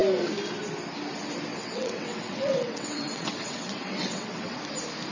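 A dove cooing: one falling coo just after the start, then two shorter, softer coos a couple of seconds later.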